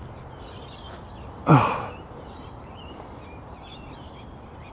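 Small birds chirping over faint open-air background noise. About two seconds in there is one short, louder breathy sound that falls in pitch.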